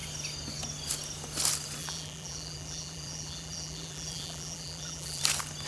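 Insects chirping steadily in a high repeating pattern, over a low steady hum, with a few brief rustles about half a second in and again near the end.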